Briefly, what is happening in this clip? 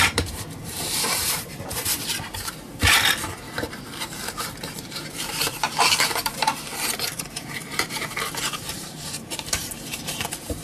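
Utility knife cutting thin printed card along an aluminium ruler: short scraping strokes.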